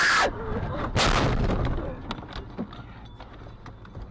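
Car crash: two loud impacts about a second apart, then fading clatter with scattered knocks.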